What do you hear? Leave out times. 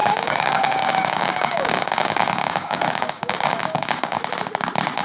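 Ground fountain firework spraying sparks.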